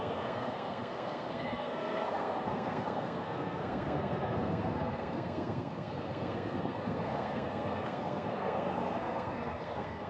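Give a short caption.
Freight train's container and tank wagons rolling past: a steady noise of steel wheels running on the rails.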